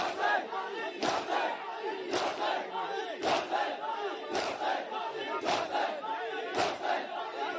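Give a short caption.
A crowd of mourners doing matam.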